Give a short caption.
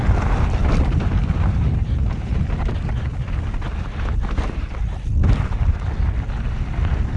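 Mountain bike ridden fast down a dry dirt and gravel trail: wind buffeting the microphone with a steady low rumble, while the tyres crunch over loose dirt and rocks with frequent knocks and rattles.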